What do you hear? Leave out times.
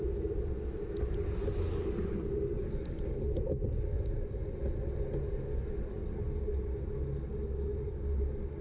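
Steady rumble of wind on the microphone and bicycle tyres rolling on asphalt while riding along.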